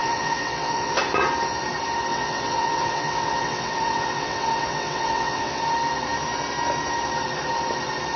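Stand mixer running steadily with a motor whine as it beats butter, sugar and peanut butter into cookie dough. There are a couple of sharp knocks about a second in.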